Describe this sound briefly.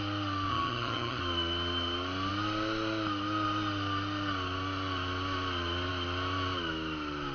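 Side-by-side UTV engine running as it drives a dirt trail, its pitch rising and falling as the throttle goes on and off.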